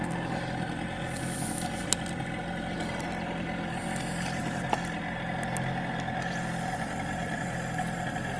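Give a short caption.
An engine running steadily at an even speed.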